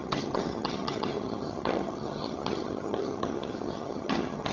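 Chalk tapping on a chalkboard as a word is handwritten: about a dozen faint, sharp, irregular taps.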